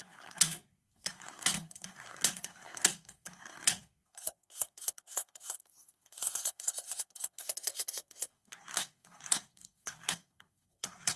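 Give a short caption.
Steel marbles clicking and clinking against each other and hard surfaces.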